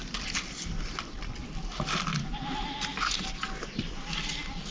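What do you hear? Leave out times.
Livestock bleating faintly off and on, with a few sharp knocks and cracks of dry firewood sticks being handled against a stone.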